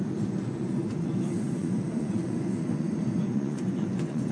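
Steady roar of an airliner's engines and rushing air, heard inside the passenger cabin during the climb after takeoff.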